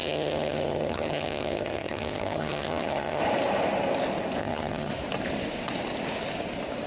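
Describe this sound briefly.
Ice hockey skate blades scraping and carving across the ice, with a few sharp clicks of the stick blade striking the puck.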